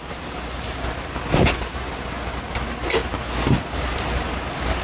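A few separate sharp metal clicks and knocks, the loudest about one and a half seconds in, from a clutch hub and its brass rivets being handled and set in place at a riveting tool clamped in a bench vise.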